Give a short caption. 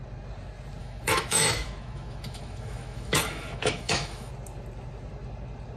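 Kitchen cookware and utensils clattering.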